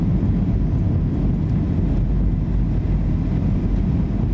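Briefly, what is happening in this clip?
Steady cabin noise inside a Boeing 757 on approach: an even, low rumble of the jet engines and airflow heard through the fuselage.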